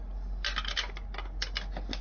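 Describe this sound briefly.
A series of short, sharp clicks and taps from hands handling a stack of thick trading cards on a stone countertop.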